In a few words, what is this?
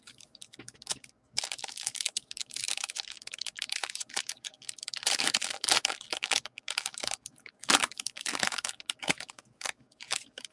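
foil wrapper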